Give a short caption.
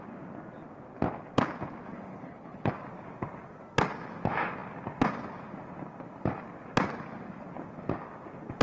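Aerial firework shells bursting in a display.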